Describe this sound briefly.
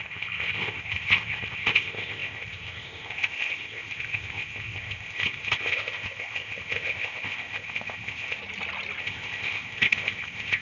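Water splashing and sloshing as pangasius catfish crowd and thrash in a pulled-in seine net and are scooped out, with a few sharper splashes now and then over a steady high hiss.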